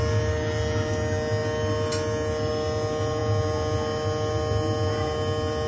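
Steady electrical hum with a higher whine over it, unchanging throughout and cutting off suddenly at the end.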